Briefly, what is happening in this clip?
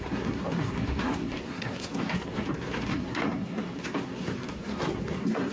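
Goats feeding at a bamboo pen: scattered irregular clicks, knocks and leaf rustles as they pull at and chew leaves and grass, over a steady background hiss.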